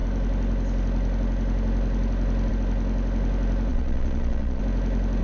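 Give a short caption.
A motor cruiser's engine running steadily as the boat moves slowly along the river, with an even hum that holds the same pitch throughout.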